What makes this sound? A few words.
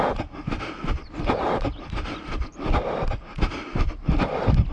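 footsteps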